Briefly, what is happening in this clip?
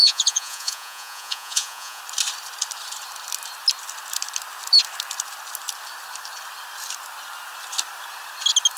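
Great tits pecking at peanuts through a mesh feeder bag: irregular quick taps and clicks, with a few short high chirps scattered among them.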